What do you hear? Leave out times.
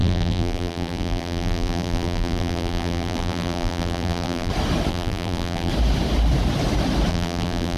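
Ocean surf breaking and washing up a sandy beach in a steady rush, with wind buffeting the microphone in a gusty low rumble.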